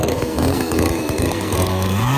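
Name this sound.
chainsaw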